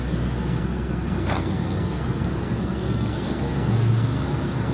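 Steady low background rumble with a short scratchy scrape about one and a half seconds in, as a hand works manure and compost into the soil of a terracotta pot.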